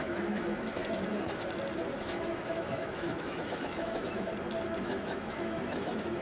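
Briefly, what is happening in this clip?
Graphite pencil scratching on paper in many short, irregular sketching strokes.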